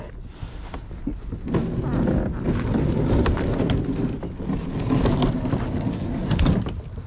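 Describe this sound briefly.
Wheels of a kayak cart carrying a loaded plastic fishing kayak rolling and bumping over rocks and gravel: a rumbling with irregular knocks and rattles.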